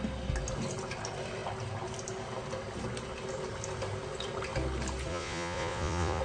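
Small potatoes and other vegetable pieces sizzling as they deep-fry in hot oil in a pan, a steady hiss with many small crackles and pops as more pieces go in.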